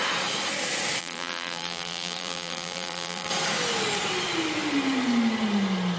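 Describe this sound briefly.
Manual milling machine's spindle running with a steady hum under a continuous hiss from the coolant nozzle.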